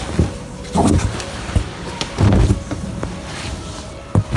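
Fleece zip jackets being handled and turned over, rustling and giving soft thumps in a few separate bursts, the loudest about two and a half seconds in.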